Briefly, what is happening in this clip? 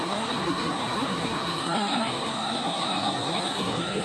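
Handheld butane-propane blowtorch lit.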